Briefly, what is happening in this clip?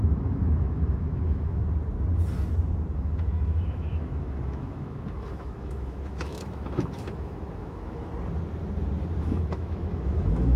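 A car driving in city traffic: steady low road and engine rumble.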